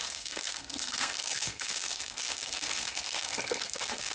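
Crinkly rustling with many small clicks and taps, as items are handled.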